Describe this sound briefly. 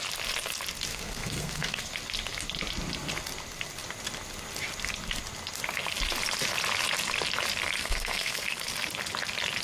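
Whole garlic bulbs frying in hot oil in an iron kadai over a wood fire.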